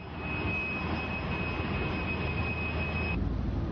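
A steady high-pitched whine over an even hiss, cut off abruptly about three and a half seconds in, after which a low rumble takes over.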